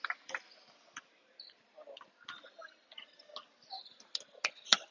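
Basketball game on a gym court: scattered ball bounces and short sneaker squeaks on the hardwood, with the sharpest few near the end.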